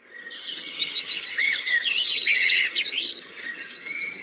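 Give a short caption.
Birds chirping and singing.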